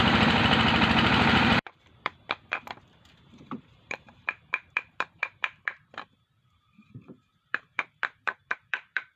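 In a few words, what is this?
briquette extruder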